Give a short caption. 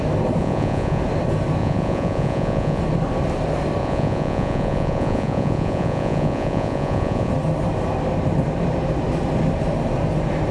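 EP2D electric multiple unit running at speed, heard from inside the passenger car: a steady rumble and rattle of wheels on rails, with a steady tone running through it.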